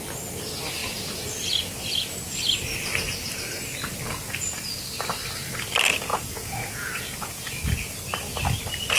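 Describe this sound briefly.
A cat lapping milk from a plastic tub: faint, quick wet clicks of the tongue.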